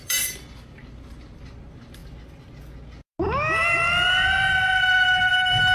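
A short snatch of singing cuts off, then after a quieter stretch a cat lets out a long, high, steady yowl, beginning about three seconds in and held without a break.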